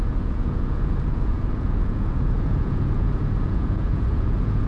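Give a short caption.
Mercedes-Benz 190D 2.5 Turbo's OM602 five-cylinder turbodiesel running while the car drives, heard from inside the cabin as a steady low drone mixed with road noise.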